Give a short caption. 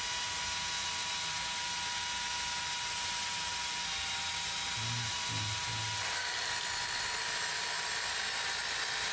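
An electric power tool running with a steady high whine, starting suddenly.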